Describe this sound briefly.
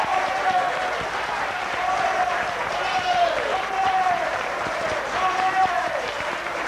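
An audience applauding in a hall, with voices calling out over the clapping.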